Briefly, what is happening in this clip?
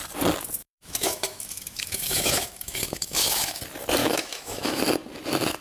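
A person biting and chewing chunks of compacted crushed ice: a continuous run of loud, irregular crunches and crackles.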